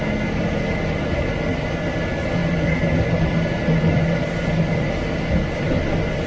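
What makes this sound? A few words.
truck engine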